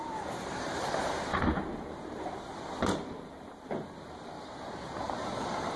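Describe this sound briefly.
Fireworks display.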